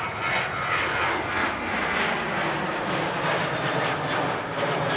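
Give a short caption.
A Boeing 737 jetliner's twin jet engines at takeoff power as it climbs out and passes.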